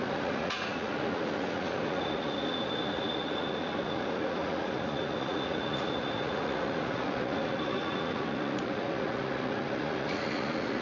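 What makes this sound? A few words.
press brake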